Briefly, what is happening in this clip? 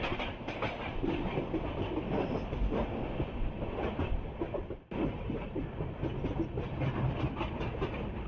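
Passenger train coach running on the track, heard from its open doorway.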